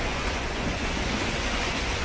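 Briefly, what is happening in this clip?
Heavy rain pouring down, a steady, dense hiss of a downpour on the lake and on the bivvy's fabric overhead.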